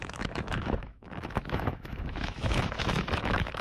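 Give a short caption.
Packaging crinkling and tearing as it is pulled open by hand.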